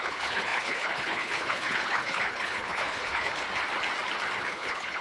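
Audience applauding steadily: a dense wash of many hands clapping together.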